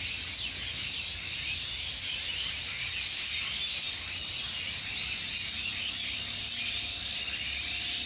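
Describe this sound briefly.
Outdoor ambience of birds chirping steadily.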